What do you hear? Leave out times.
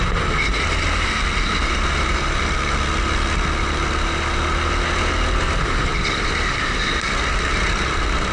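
Racing kart engine running hard on track, its pitch repeatedly rising under acceleration and falling off for the corners, with wind rumble on the onboard microphone.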